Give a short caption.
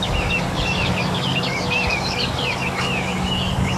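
Many birds singing and chirping at once in a dense, continuous chorus, over a steady low hum with a few low thumps.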